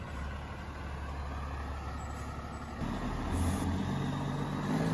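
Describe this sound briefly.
Semi truck's diesel engine running loudly and pulling under throttle, its note stepping up and down a few times.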